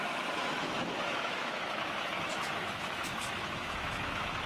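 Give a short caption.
International DT466 turbo diesel truck running.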